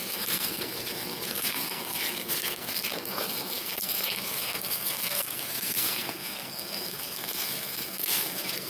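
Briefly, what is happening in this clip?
Oberhasli goat browsing on weeds close by: soft, irregular snaps and rustles of leaves and stems being torn off and chewed.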